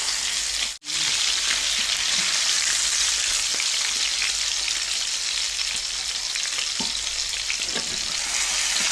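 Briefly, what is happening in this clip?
Salmon steaks sizzling steadily as they fry in oil in a pan, with light clicks and scrapes of a wooden spatula turning them.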